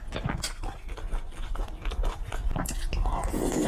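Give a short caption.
Close-up chewing and crunching of a mouthful of mixed black and white sesame seeds, many small sharp crunches, with a ceramic spoon scraping and clinking in a ceramic bowl.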